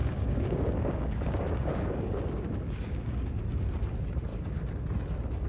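Wind buffeting a phone's microphone on a moving ferry's open deck: a loud, gusting low rumble that cuts in suddenly a fraction of half a second in and carries on unsteadily.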